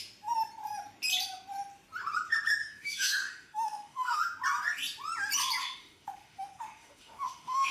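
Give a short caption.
Caged pied butcherbird (jagal Papua blorok) singing.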